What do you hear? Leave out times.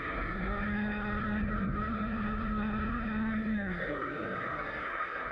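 Electric motors and speed controllers of a remote-control Bobcat T190 skid-steer model whining as it drives.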